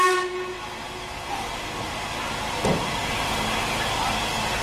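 Steam locomotive whistle, one pitched tone, cutting off about half a second in, then the steady hiss of steam from the working locomotive, with a single thump about three seconds in.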